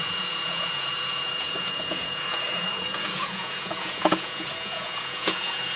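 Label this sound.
machine hum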